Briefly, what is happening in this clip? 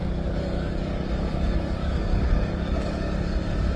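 Motorcycle engine running steadily at cruising speed on a gravel road, with wind rumble on the microphone.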